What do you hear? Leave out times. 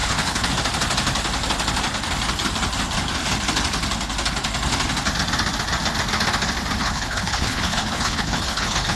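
Tractor engine running steadily under load with a front-mounted reaper's cutter bar working through standing wheat.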